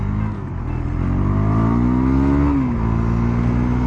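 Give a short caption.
Husqvarna Svartpilen 401's single-cylinder engine pulling away from a stop.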